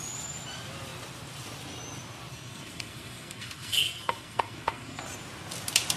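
Street ambience with a steady low traffic rumble, broken by a few sharp clicks with short ringing clinks about four seconds in and again near six seconds.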